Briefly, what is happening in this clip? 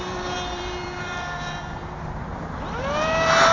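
Motor and propeller of a radio-controlled EPP foam Simitar-style flying wing in flight: a steady whine whose pitch wavers slowly up and down as the plane circles.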